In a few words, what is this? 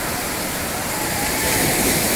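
ocean waves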